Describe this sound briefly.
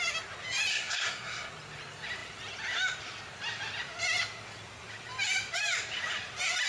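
Cockatoos calling.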